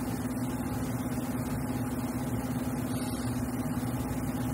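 Steady low background hum at a constant pitch over a faint hiss, with no distinct events.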